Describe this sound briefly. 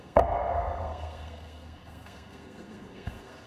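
Steel-tip darts striking a Winmau Blade 5 bristle dartboard.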